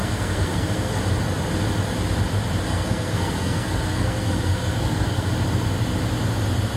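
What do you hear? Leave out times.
Steady low rumble of a vehicle travelling along a road, engine and road noise, with a few louder swells.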